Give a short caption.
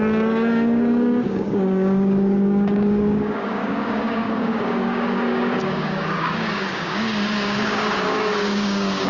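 Peugeot 306 rally car's engine driven hard. The revs climb and drop again and again as it changes gear and brakes for the corners, with the tyres squealing at times.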